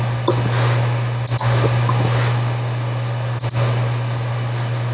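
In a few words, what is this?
computer clicks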